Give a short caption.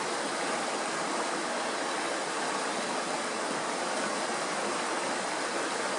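Shallow mountain stream rushing and splashing over rocks: a steady, even rush of water with no breaks.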